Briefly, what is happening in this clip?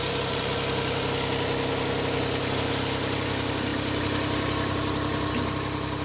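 Engine of an 18 HP compact tractor running steadily, driving a generator armature on a stand through its PTO shaft and belt pulley.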